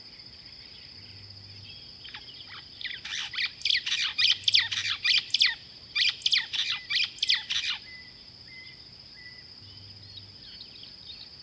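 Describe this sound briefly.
Two bursts of rapid, chattering bird calls.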